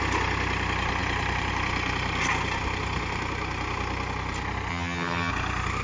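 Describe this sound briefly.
Ford 3000 tractor's three-cylinder engine running steadily under load as it drags a heavy tined cultivator through hard, stony ground.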